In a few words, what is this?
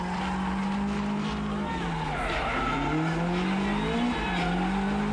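car engine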